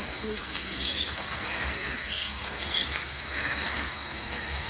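A steady, high-pitched chorus of insects, with a few faint chirps over it.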